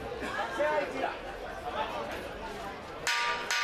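Boxing ring bell struck twice in quick succession near the end, two short metallic rings about half a second apart: the signal for the end of a round.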